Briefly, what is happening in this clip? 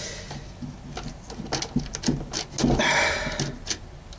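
Handling noise from the plastic motor-and-fan unit of a Dyson Airblade hand dryer being moved and turned on a workbench: scattered clicks and knocks of hard plastic.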